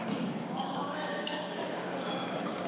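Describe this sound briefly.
Basketball game sounds in a gym: the ball bouncing on the hardwood floor, short high sneaker squeaks several times, and a steady murmur of spectator chatter echoing in the hall.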